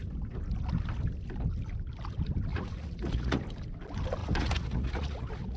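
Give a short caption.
Wind rumbling on the microphone in an open wooden boat, with scattered knocks and rustles as a fishing net and fish are handled on the planks.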